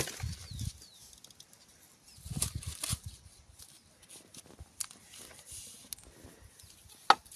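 Wooden offcut blocks knocking and clattering as they are handled and set down among scrap boards, with a rustle of dry leaves between the knocks. A sharp wood-on-wood knock near the end is the loudest.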